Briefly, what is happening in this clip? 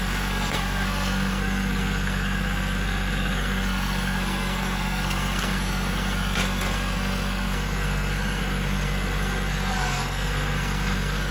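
Kioti compact tractor's diesel engine running steadily while its front loader and pallet forks work at a pallet of cement bags, with a few light knocks.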